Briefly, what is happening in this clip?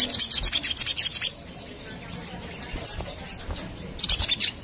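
A caged sogon singing.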